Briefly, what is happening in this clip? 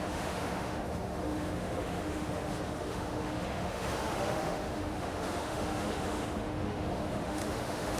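Small river waves washing onto the shore, with wind buffeting the microphone. Under them runs a steady low drone from passing ships' engines.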